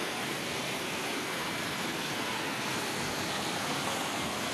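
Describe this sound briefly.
Muddy, rain-swollen floodwater rushing over rocks and pouring over a spillway: a loud, steady rush of water.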